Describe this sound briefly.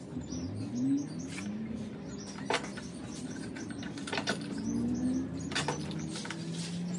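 Steel bar clamps being tightened on a freshly glued pine panel: scattered light metal clicks and clinks as the screw handles are turned and the clamp parts knock together. Birds call faintly in the background with repeated low gliding notes.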